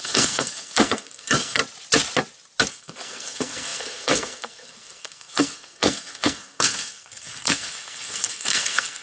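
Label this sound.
chopping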